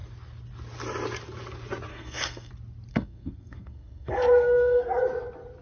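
A dog whining: one long, steady, pitched call of about a second, the loudest sound here, starting about four seconds in. Before it, a couple of light knocks as a wooden beehive box is set down onto another.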